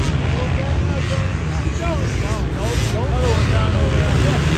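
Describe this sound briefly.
Motocross dirt bikes racing around the track at a distance.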